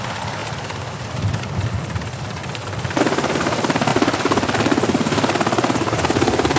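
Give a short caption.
Helicopter rotor and engine noise, loud and steady.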